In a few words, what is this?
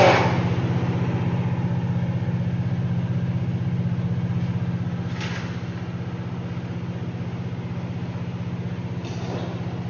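metal clanking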